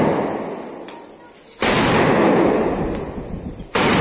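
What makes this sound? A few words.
firecracker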